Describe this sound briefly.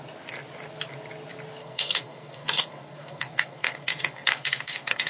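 Chickpeas, garlic and onion pieces dropping into a plastic mini-chopper bowl, making clusters of small taps and clicks. A faint low hum lies underneath.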